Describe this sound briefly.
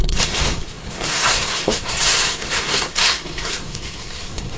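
Aluminium foil crinkling and rustling in irregular bursts as kimbap rolls are wrapped in foil sheets by hand.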